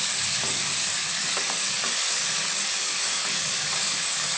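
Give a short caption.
Chicken pieces sizzling steadily in hot oil in a wok as they are browned.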